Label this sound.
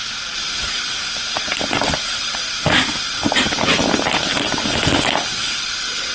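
plastic bag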